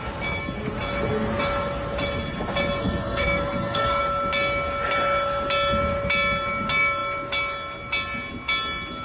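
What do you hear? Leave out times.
Reading 2102, a 4-8-4 steam locomotive, rolls slowly past up close.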